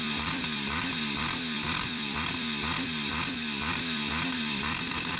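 Ducati Diavel's L-twin engine blipped repeatedly while the bike stands still, about two quick revs a second, each rising and falling in pitch.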